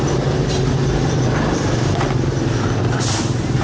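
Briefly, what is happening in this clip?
Steady rumble of road traffic, with light metallic clinks of steel spokes being handled and threaded into a bicycle rear hub.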